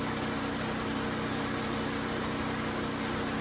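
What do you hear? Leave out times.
Wood-Mizer portable sawmill engine running steadily.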